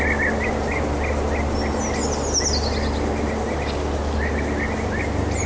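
Outdoor ambience: a steady background hiss and low hum with small birds chirping, short repeated notes throughout and a brief higher, falling twitter about one and a half seconds in.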